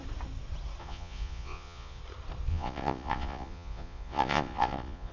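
Metal clanks and rattles from the Yanmar TC14 walking tractor's bed-former as its working depth is set and the fitting tightened back, in two short clusters about three and four and a half seconds in, over a steady low rumble; the engine is not running.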